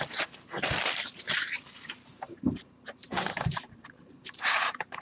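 Clear plastic shrink-wrap being torn and crinkled off a cardboard trading-card box, in several short rustling bursts with quiet pauses between.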